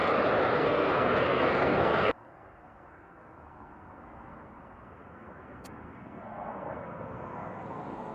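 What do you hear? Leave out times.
Jet noise from an F-35B Lightning II's single F135 engine.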